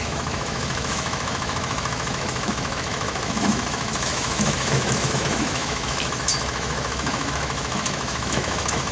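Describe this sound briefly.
Small engine of concrete-pouring machinery running steadily with a fast, even pulse.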